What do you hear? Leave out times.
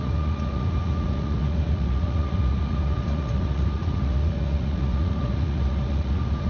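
Steady cabin noise inside an Embraer E-Jet airliner on approach with its flaps extended: a dense low rumble of engines and airflow, with a steady whine from the engines.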